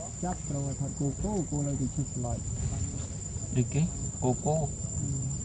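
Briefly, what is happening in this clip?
Insects, cicadas or crickets, droning on one steady high-pitched tone, with low voices talking underneath.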